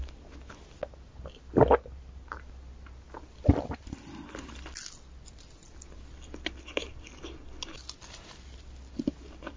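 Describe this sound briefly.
Close-miked chewing of a mouthful of chocolate Christmas cake: irregular mouth clicks and soft chewing strokes.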